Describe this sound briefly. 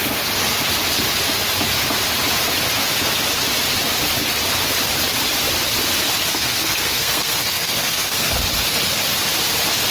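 Heavy rain pouring steadily onto waterlogged ground, puddles and plants.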